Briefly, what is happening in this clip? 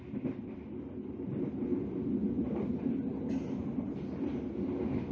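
Moving passenger train heard from inside a coach: a steady rumble of steel wheels on the rails, with clickety-clack from the rail joints.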